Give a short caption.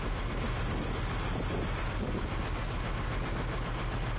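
Steady drone of a boat's engines heard on board, with a constant thin high whine above it and wind noise on the microphone.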